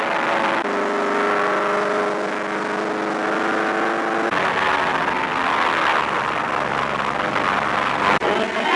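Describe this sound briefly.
A biplane's engine droning steadily on an early sound-film track.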